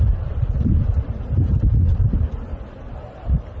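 Wind buffeting a phone's microphone: a loud, uneven low rumble, with faint murmuring underneath and a voice starting near the end.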